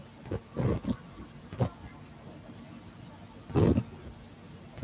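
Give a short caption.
Irregular faint knocks and clicks, about ten of them spread unevenly, over low background hiss picked up by open microphones on a video call.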